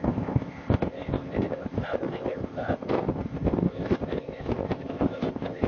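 Ride noise of a moving vehicle with wind buffeting the microphone, under people talking.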